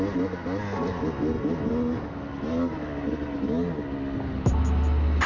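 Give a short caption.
Honda CR250R two-stroke dirt bike engine revving up and falling back again and again as it is ridden along a dirt trail.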